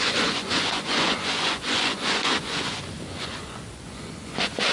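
Sneaker sole rubbing and scraping on carpet in a run of short strokes as a bug is ground into the pile. The strokes fade after about three seconds, with a couple of light clicks near the end.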